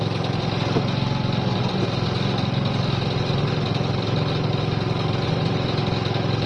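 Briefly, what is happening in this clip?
Small petrol engine of a portable water pump running steadily, pumping water out of a flooded sewer trench.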